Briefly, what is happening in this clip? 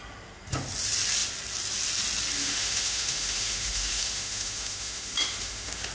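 A just-flipped pancake sizzling on a hot flat pan.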